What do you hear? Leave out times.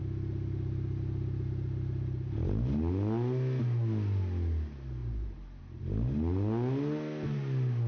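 Turbocharged Lexus IS engine running through a new straight-through axle-back exhaust (muffler delete), at a steady fast idle after a cold start.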